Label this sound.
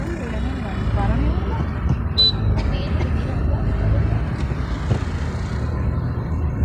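car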